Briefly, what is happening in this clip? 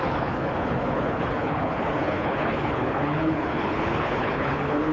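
Sydney W set electric train approaching over a steady rumble.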